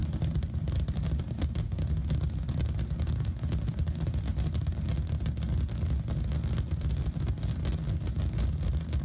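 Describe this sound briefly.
A dense barrage of aerial fireworks shells bursting in rapid succession. The booms and crackle merge into one loud, continuous rumble with no gaps.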